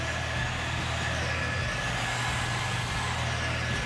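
Electric RC car driving around a concrete skatepark bowl, heard at a distance over a steady low hum and hiss.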